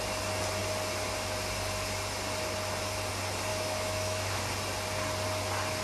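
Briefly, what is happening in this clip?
Canister vacuum cleaner running steadily on a rug, with an even motor whine.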